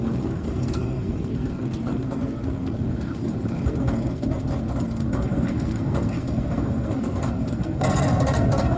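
Steady low rumble of a pellet-fired double-oven rocket stove burning at full heat, with a faint steady hum. About a second before the end it suddenly gets louder and fuller.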